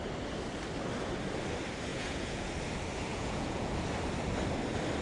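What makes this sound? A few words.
ocean surf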